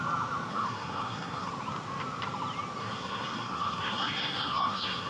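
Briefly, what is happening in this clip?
Hillside forest ambience: a steady chorus of many short calls at one pitch.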